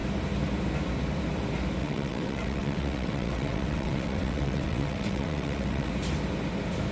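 Inside a 71-631-02.02 tram car standing still: a steady low hum from its onboard equipment, with a few faint ticks about two-thirds of the way through.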